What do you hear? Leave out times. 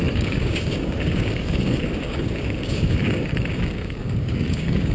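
Wind buffeting a helmet-mounted camera's microphone over the rumble and rattle of a downhill mountain bike riding fast over a rough, rocky forest trail.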